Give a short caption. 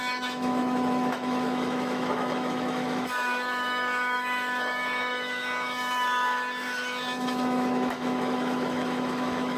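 Elu 176 DAH combination woodworking machine running with a steady hum, planing a board in two passes.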